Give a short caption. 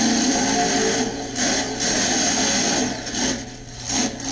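Monster truck engine revving at full throttle as the truck races down the track and jumps a row of cars.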